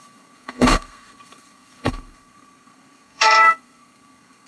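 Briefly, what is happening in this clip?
Scattered handling noise: a few short knocks and clicks.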